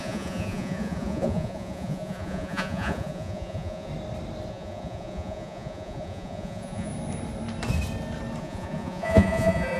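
Kawasaki C151 metro train's doors sliding shut with a few knocks, with a steady hum while it stands. About eight and a half seconds in, the traction motors start with a sudden loud onset and an electric whine that climbs steadily in pitch as the train pulls away.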